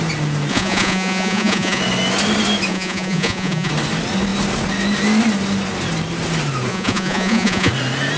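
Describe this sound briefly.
Turbocharged rallycross supercar engine at racing speed, heard from inside the cockpit: the revs climb and drop sharply again and again through gear changes and corners, over a steady rush of road noise.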